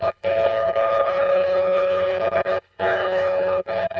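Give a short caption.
Federal Signal Thunderbolt 1000T outdoor warning siren sounding its Alert signal, a steady unbroken tone. The rotating horn makes it swell and dip slightly in loudness.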